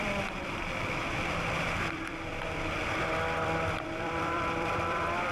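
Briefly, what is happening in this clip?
Race car engine heard from on board at racing speed.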